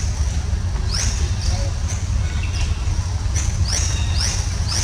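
Repeated short, high-pitched chirps, each sliding down in pitch, from a small animal or bird, over a steady low rumble.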